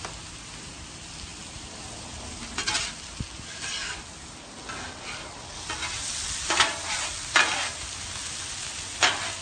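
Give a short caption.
Bite-size chicken pieces sizzling on a Blackstone flat-top griddle, a steady hiss throughout.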